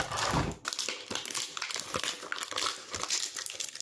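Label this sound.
plastic bag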